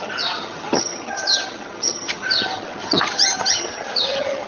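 Kitchen knives cutting and knocking on wooden chopping boards as coconut heart is sliced, with a few sharp knocks, the loudest about two-thirds of the way in. Behind them a bird calls over and over in short, high, falling chirps, about two a second.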